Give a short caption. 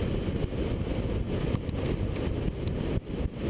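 Wind buffeting the microphone of a helmet-mounted camera on a bicycle riding fast down a paved road: a loud, steady low rumble.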